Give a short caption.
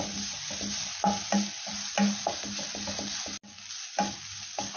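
Yellow spatula stirring and scraping grated coconut around a non-stick pan as it roasts, in quick irregular strokes over a faint steady hiss from the pan.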